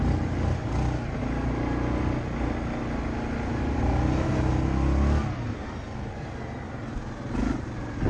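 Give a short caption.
Off-road vehicle's engine running hard along a rough dirt trail, its pitch rising and falling with the throttle.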